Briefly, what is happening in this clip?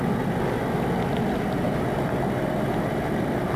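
Steady low drone of ships' diesel engines on the river, with a constant hum.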